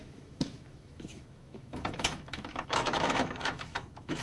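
Footsteps on outdoor stone steps: a series of hard clicks and scuffs, a few spaced steps at first, then a busier run of scuffing steps about two to three seconds in.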